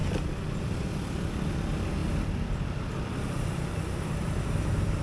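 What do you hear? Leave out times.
Motorcycle riding in slow city traffic, heard from the bike.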